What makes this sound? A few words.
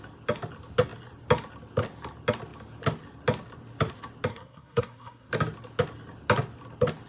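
knife sharpener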